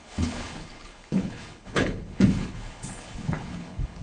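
Elevator doors opening at the ground floor and someone stepping out: a run of about six clunks and knocks spread over a few seconds.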